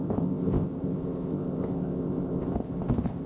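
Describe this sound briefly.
Car driving, heard from inside the cabin: a steady low rumble of road and engine noise.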